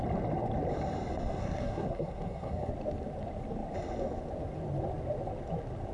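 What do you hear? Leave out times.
Muffled underwater rushing and bubbling picked up by a camera in an underwater housing.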